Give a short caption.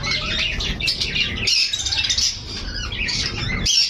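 Caged Java sparrows chirping and calling over one another, a dense stream of short high chirps and squawks, broken briefly a few times.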